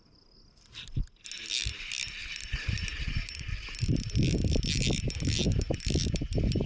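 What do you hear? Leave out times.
A faint, steady, high insect drone.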